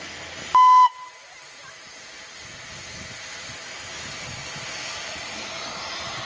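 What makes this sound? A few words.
steam locomotive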